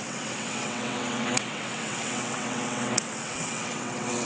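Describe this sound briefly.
A chain-reaction machine part knocking against a pair of upright rods as it moves between them.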